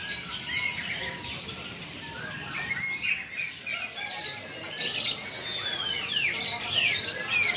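Many caged songbirds chirping and singing at once, a dense overlapping chorus of chirps and whistles, with sharp falling whistles standing out more loudly in the second half.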